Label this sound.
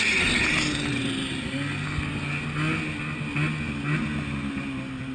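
snowmobile engine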